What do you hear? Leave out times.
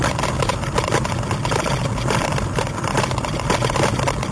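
Steady ride noise from a bike-mounted camera travelling along a gravel track, a dense unbroken rattle over a constant low rumble.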